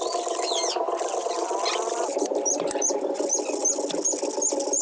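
A wet scouring sponge scrubbing the metal parts of an old car jack, with short squeaky strokes at about three a second in the second half. A steady hum runs underneath.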